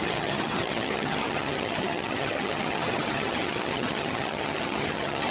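A tall waterfall's falling water, a steady, even rush.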